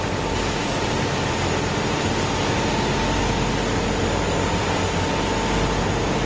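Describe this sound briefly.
Squadron 78 motor yacht running at speed: a steady engine drone with a constant whine, over the rushing of the churning wake water.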